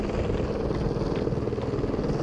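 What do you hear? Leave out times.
Airbus AS350 single-engine helicopter hovering low overhead and lifting a sling load on a long line: steady rotor thrum and turbine, with wind buffeting the microphone.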